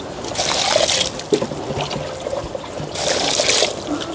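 Water poured from a plastic jerrycan into a bucket of feed mash, faint, in two short spells: about half a second in and again a little after three seconds.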